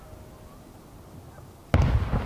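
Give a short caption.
Aerial fireworks shells bursting.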